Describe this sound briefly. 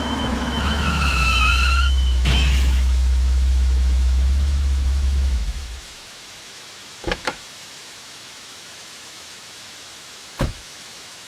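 A car braking hard in the rain: a falling engine note, a tyre screech.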